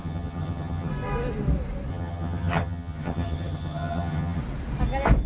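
Car idling in street traffic, a steady low rumble under people's voices, with a few sharp knocks, the loudest just before the end.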